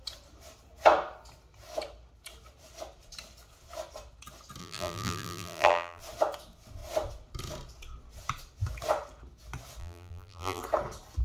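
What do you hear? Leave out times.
Close-up eating sounds of dried deer meat and rice: chewing, with irregular short clicks and taps from a spoon and the food being handled on the plate.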